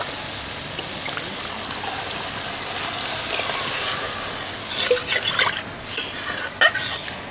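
Water poured into a hot kadai of mustard paste and spices in mustard oil, with a steady hiss from the pan. Several sharp knocks of utensils against the pan come in the last few seconds.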